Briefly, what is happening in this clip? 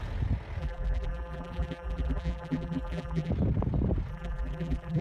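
Wind buffeting the microphone in irregular low gusts.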